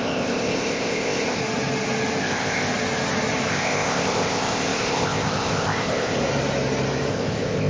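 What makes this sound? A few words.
truck engine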